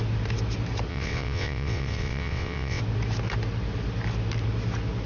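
A deck of tarot cards being shuffled by hand: a run of soft, irregular card clicks, with one sharper snap about three and a half seconds in, over a steady low hum.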